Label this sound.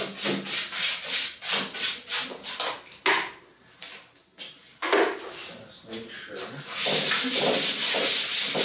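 wiping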